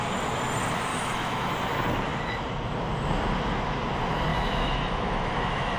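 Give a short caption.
Tokaido Shinkansen N700A train passing through the station at high speed.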